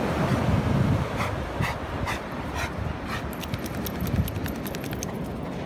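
Rottweiler panting, breaths about two a second, over low wind rumble on the microphone. A faint high rattle of ticks comes in about the middle.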